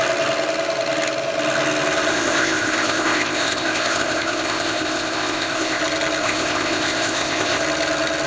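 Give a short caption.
Vertical milling machine running.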